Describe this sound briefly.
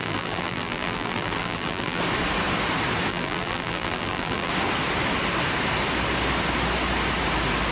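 Fast mountain river rushing over rocks: a steady, unbroken rush of water.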